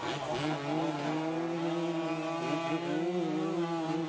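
A motorcycle engine held at high revs, giving a loud, near-steady note for about four seconds, while the rear tyre spins in a smoky burnout.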